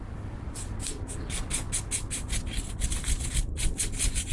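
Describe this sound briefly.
A plastic spatula scraping and crumbling pressed eyeshadow powder out of a palette's pans, with fast gritty scratching and small clicks.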